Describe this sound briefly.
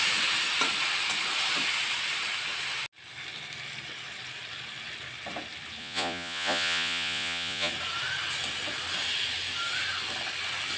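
Shredded ash gourd going into hot oil in a steel kadai.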